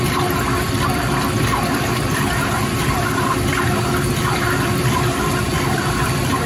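Dielectric oil splashing and trickling in the tank of a Sodick sinker EDM, as the flushing nozzle sprays oil over the electrode and gas bubbles rise from the spark-eroded cut. The flow is steady, with a faint steady machine tone under it.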